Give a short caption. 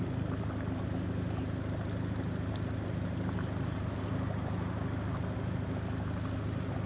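An engine idling with a steady low hum, over a faint, steady high-pitched whine.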